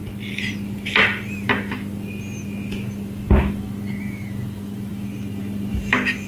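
Scattered light clicks and knocks, the loudest about halfway through, as pieces of goat cheese are set on a pizza on a metal baking tray. A steady low hum runs under them, with faint short high chirps.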